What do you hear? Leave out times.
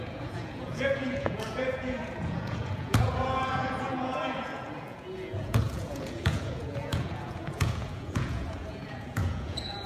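Basketball game sounds in a gymnasium: a ball bouncing on the hardwood court in many short knocks, with players' and spectators' voices calling out in the hall.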